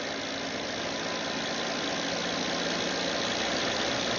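A Lada's four-cylinder engine idling cold just after starting, running with a slight shiver, its sound growing gradually a little louder.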